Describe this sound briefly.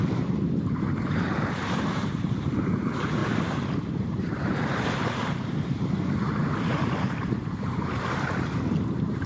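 Wind buffeting the microphone, over small waves lapping at the shoreline.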